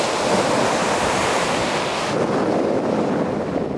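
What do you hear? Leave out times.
North Sea surf breaking and washing up a sandy beach, mixed with wind buffeting the microphone.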